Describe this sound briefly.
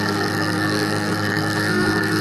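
Motorcycle engine running under way.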